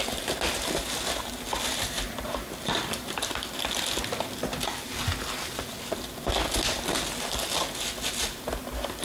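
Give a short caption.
Plastic shrink-wrap crinkling and tearing as sealed trading-card boxes are unwrapped by hand, with a few sharp clicks and taps now and then as the boxes and foil packs are handled.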